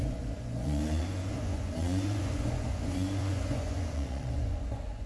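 Seat Leon Cupra R Mk2's turbocharged 2.0-litre four-cylinder engine revved several times at standstill through a custom valved cat-back exhaust with the valves closed. Each rev rises and then falls back toward idle.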